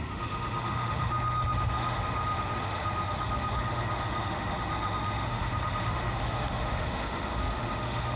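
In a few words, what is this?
fire engine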